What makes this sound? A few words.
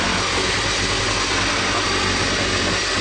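jigsaw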